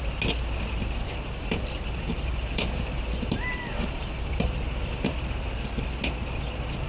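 Fingernails picking and tapping at a sticker on an RV's metal range hood: about seven sharp, light clicks at irregular intervals over a low steady hum, with one brief faint chirp about halfway through.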